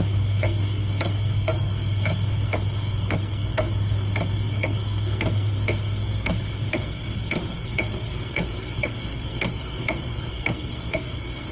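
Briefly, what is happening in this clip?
Antique German Black Forest quail cuckoo clock ticking faintly and steadily: its escapement gives evenly spaced ticks as the pendulum swings.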